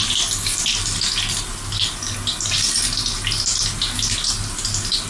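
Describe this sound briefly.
Battered shallot pakoras deep-frying in hot oil in a wok: a continuous crackling sizzle with a couple of sharper pops.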